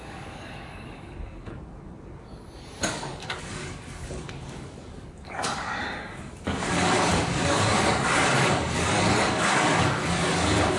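A man breathing hard through a set of Smith-machine bench press reps with a 100 kg bar: quiet at first with a single sharp clack about three seconds in, then loud, forceful breaths from about six seconds in, swelling roughly once a second with each rep.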